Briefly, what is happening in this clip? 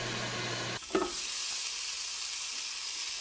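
Onion slices sizzling on the hot grill grate of a Ninja Foodi Grill, with sharp taps of tongs on the grate as the slices are laid down and later flipped.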